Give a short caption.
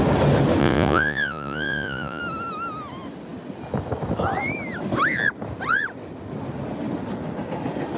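BNSF diesel freight train passing at speed close by.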